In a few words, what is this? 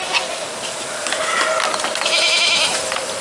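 goat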